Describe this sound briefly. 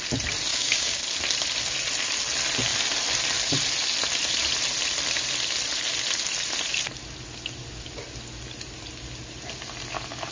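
Sliced onions sizzling in hot oil in a nonstick frying pan, with a spatula scraping and stirring now and then.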